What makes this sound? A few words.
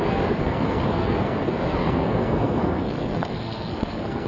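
wind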